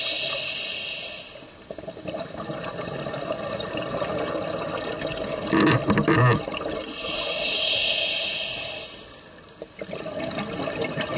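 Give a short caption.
Scuba diver breathing through a regulator underwater.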